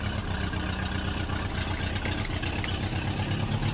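Tractor engine idling with a steady, rapid low chugging. It is an engine sound laid over the footage, since the toy tractor on screen has no engine.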